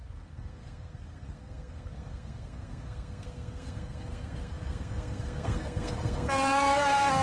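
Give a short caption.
T458-1509 diesel locomotive drawing near with its engine rumble growing steadily louder.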